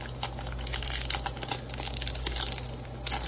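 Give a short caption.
Foil wrapper of a Pokémon Hidden Fates booster pack being torn open and crinkled by hand, a run of crackling rustles that peaks several times. Under it runs the steady low hum of a room air conditioner.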